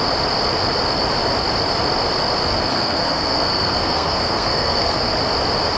土坂, 達仁鄉台東縣, Taiwan - Late night in the woods
Stream sound, Late night in the woods, Bird call, Insect cry
Zoom H2n MS+XY